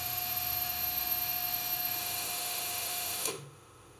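Electric fuel pump of a fuel-injected Triumph Bonneville priming with a steady hum after the ignition is switched on. It cuts off about three and a half seconds in, the sign that the pump has built enough fuel pressure for starting.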